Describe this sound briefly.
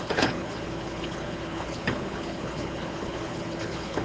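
A spoon stirring wet, thick dukunu batter of grated green banana, sweet potato and coconut milk in a bowl, a soft wet churning with a few light spoon taps against the bowl. A steady low hum runs underneath.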